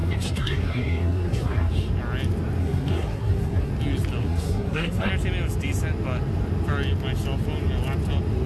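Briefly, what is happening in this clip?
Steady in-flight cabin noise of an Airbus A220-100, the low rumble of its engines and the airflow around the fuselage, with people's voices murmuring through it. Foil snack packets crinkle now and then as they are handled on the tray table.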